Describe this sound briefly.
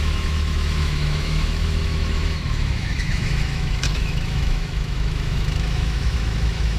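Go-kart engine running under load, heard from a camera mounted on the kart, its pitch rising and falling as the revs change through the corners, over a heavy low rumble.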